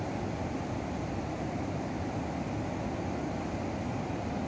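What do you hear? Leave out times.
Water pouring through the open spillway gates of a large dam and crashing into the river below: a loud, steady rush of white water.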